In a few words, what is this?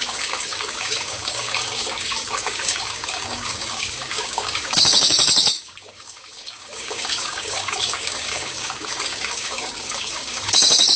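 crested jay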